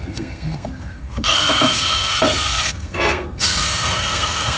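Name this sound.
spray can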